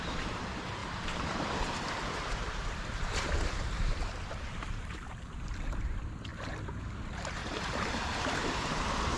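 Gentle surf washing up and back over a shallow sandy shoreline: a steady hiss of breaking and receding water, with some wind on the microphone.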